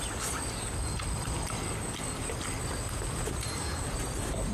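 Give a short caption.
Insects trilling on one steady high note.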